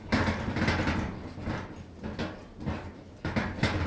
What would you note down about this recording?
At the roof level of the old mill. The sound of the flour mixers internal mechanic. Im Dachgeschoß der Mühle. Eine Aufnahme der inneren Mechanik des Mehlmischers. À l’étage sous le toit du vieux moulin. Le bruit extérieur du moulin à farine.